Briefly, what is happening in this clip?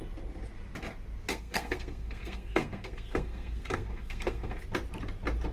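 Irregular plastic clicks and knocks as a screwdriver is worked into the white plastic casing of a Kent Pearl RO water purifier.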